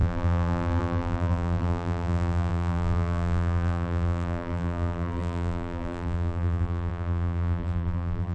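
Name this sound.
car engine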